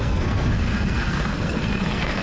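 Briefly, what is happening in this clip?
Mountain bike riding along a leaf-covered path: wind rumbling on the microphone over the noise of the tyres rolling.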